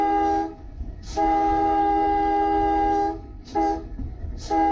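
Horn of Key System car 187 sounding the grade-crossing signal: long, long, short, long, with the last long blast starting near the end. Each blast is a steady chord of several tones.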